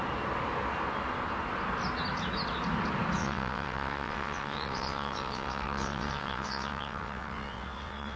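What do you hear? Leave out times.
An electric-hauled Intercity passenger train running away along the track: a steady rolling rumble with a low hum that slowly fades.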